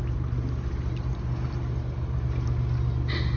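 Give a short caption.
Swimming-pool water sloshing and trickling around a dog standing upright in the water.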